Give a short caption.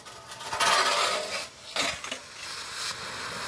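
Bright Star ground fountain firework burning: uneven sputters and a few pops as it lights.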